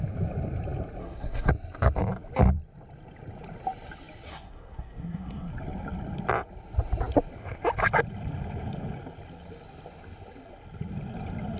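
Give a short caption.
Underwater sound of a scuba diver breathing through a regulator.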